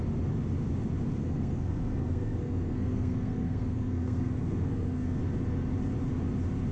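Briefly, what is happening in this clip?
MWM 6.12 TCE six-cylinder turbo-diesel of a VW 17.230 EOD bus pulling along at road speed, heard from inside the cabin as a steady low drone.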